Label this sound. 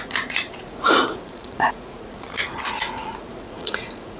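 cookie scoop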